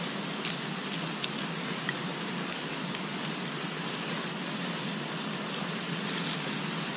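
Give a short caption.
Steady hiss.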